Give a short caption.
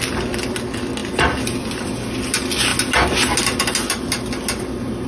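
Spatula scraping and knocking against a stainless steel frying pan as a grilled cheese sandwich is slid loose and turned over: a few scattered clicks.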